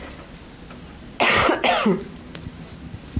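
A person coughing: a quick run of three or four coughs about one and a half seconds in, over steady room hiss.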